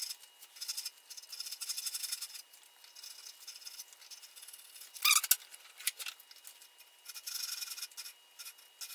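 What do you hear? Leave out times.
Fine-toothed hand saw cutting a narrow kerf into a wooden saw handle, with scraping strokes in uneven bursts and a few sharper strokes.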